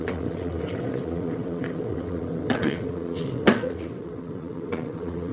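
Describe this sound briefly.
A few light clicks and knocks of a stainless steel pot being gripped by its handles and tilted on a glass hob.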